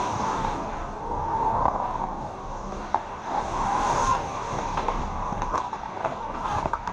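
Ice hockey play: skate blades scraping and carving on the ice over a steady rink hum, with sharp clacks of sticks and puck, several of them close together in the second half as a puck carrier skates near.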